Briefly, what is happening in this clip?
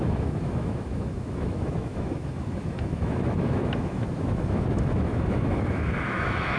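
Wind buffeting the microphone.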